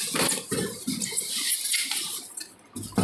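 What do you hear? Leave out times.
Polystyrene foam packing block scraping and rubbing against the carton and the microwave oven's casing as it is pulled free, in irregular rasps and rustles.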